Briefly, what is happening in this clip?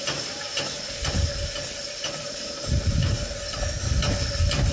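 Coleman dual-fuel camp stove burning on unleaded gas, a steady hiss from the pressurised burner while it warms up with yellow, flaring flames. Scattered sharp clicks come through.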